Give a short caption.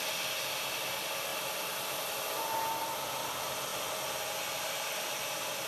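Steady loud air hiss of a mist coolant sprayer over a CNC milling machine cutting with a 3-flute carbide end mill.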